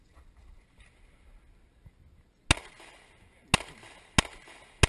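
Four pistol shots, sharp and loud: the first comes about two and a half seconds in, and the other three follow at intervals of about a second, then two-thirds of a second.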